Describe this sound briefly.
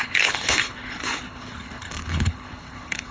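A plastic blister pack with a card backing, holding a tape dispenser, handled and turned over in the hand.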